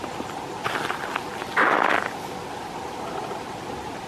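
A few light clicks about a second in, then a short, louder crunching scrape about two seconds in.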